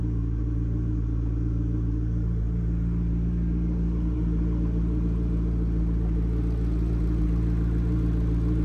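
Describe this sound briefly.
McLaren MP4-12C's twin-turbo 3.8-litre V8 idling steadily.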